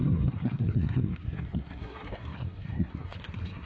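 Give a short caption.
Water splashing and dripping off a triple fishing net as it is hauled by hand over the side of a boat, with short irregular splashes and slaps. Wind buffets the microphone with a gusty low rumble.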